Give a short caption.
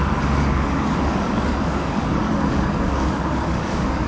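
Steady low drone of a distant engine over a soft, even hiss.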